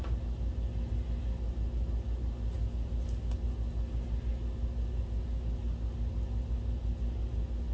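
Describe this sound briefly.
Optoma HD28DSE DLP projector starting up over a low steady hum.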